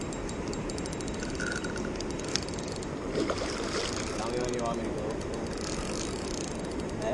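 Steady rush of river water with a rapid, fine clicking through the first half: a spinning reel's drag giving line to a hooked salmon, the drag set loose so the fish can run and tire.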